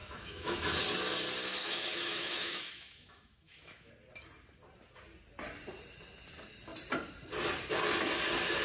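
Two bursts of loud rushing air hiss, each about two seconds long, the second starting near the end, with quieter scraping and clicks between them.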